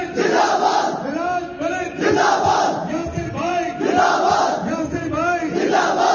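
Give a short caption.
Large crowd of men shouting together, loud and continuous, rising and falling in repeated surges.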